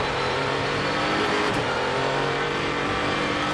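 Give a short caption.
Mosler Super GT race car's V8 engine heard from on board at racing speed, with wind and road noise.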